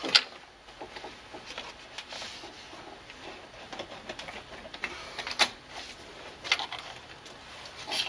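Hands working among hoses and fittings in a car's engine bay: faint rustling and small ticks, with a sharp click about half a second in and a few more clicks in the last three seconds.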